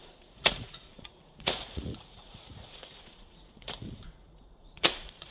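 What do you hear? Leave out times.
Weeds and brush being hacked down with a hand saw.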